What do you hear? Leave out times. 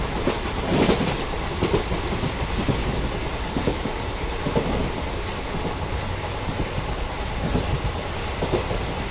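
An Indian Railways ICF passenger coach's wheels running over the track, heard from inside the moving coach: a steady rumble with a clickety-clack of rail-joint knocks, a few of them louder.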